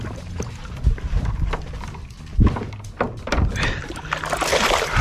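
Sounds on a fishing kayak during the fight with a hooked largemouth bass: a few dull knocks on the hull under a low steady hum, then a splash of water about four and a half seconds in as the fish comes up beside the kayak.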